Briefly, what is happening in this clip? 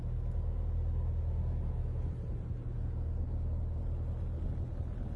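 A boat engine running steadily, a continuous low drone heard from on board.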